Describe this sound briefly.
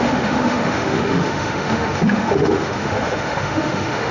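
Steady hum of workshop machinery.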